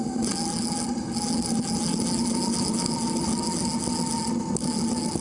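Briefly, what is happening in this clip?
Riding noise picked up by a bike-mounted camera rolling along a street.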